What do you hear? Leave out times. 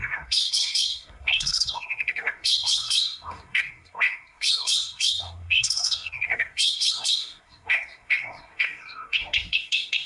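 Long-tailed shrike (cendet) singing vigorously: fast chattering phrases of rapidly repeated sharp notes with short gaps.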